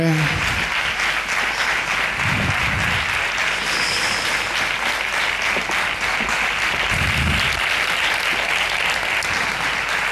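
An audience applauding steadily in a theatre hall, a continuous crackle of many hands clapping.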